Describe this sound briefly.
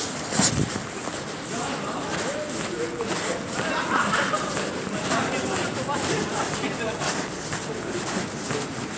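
Street ambience on a busy pedestrian shopping street: indistinct voices and footsteps.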